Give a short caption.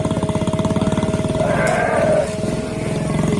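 Flock of sheep and goats bleating as it moves past.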